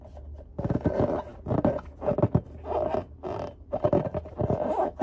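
Hands rubbing and squeezing a filled latex balloon, the rubber squeaking and creaking in quick repeated strokes that start about half a second in.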